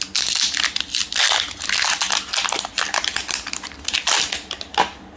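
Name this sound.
foil wrapper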